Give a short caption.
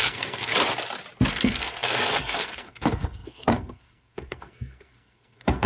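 Tissue paper crinkling and rustling as a sneaker box is opened and the shoes unwrapped, in long bursts with short pauses.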